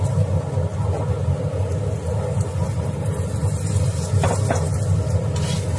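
Oil flatbread frying in a stainless electric wok, with a short spatula scrape on the pan a little past the middle and a brighter sizzle near the end as fresh oil hits the pan, all over a steady low rumble.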